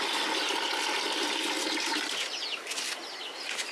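Water poured from a metal pan into a plastic bucket, a steady splashing pour that stops about two seconds in. After it, a few short falling bird chirps and light clicks.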